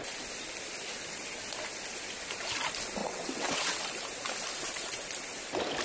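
Shallow river water running over stones, with small splashes close by as a caught fish is let go in the water.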